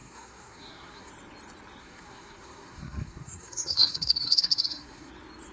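A songbird's high trill, about a second and a half long and starting about three seconds in: a quick falling note runs into a fast string of repeated notes. Under it is a low rumble, and fainter high chirps come and go.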